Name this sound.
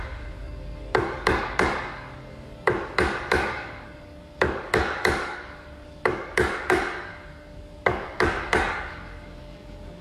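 chisel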